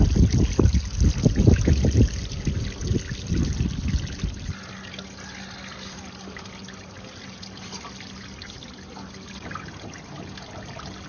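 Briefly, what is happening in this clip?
Water trickling steadily.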